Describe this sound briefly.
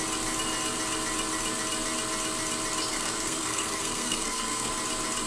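Soft sustained mallet roll on a keyboard percussion instrument, a shimmering wash of several held pitches that stays even in level.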